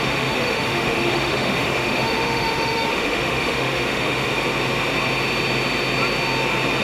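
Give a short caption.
McDonnell Douglas MD-80 (Super 80) jet engines heard from inside the cabin.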